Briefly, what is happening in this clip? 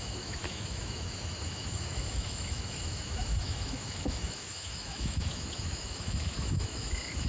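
Night insects, crickets among them, trilling steadily in several high steady tones, with occasional soft low thuds of rubber boots stepping in shallow mud.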